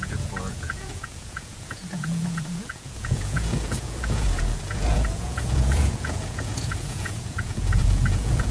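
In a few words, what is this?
turn signal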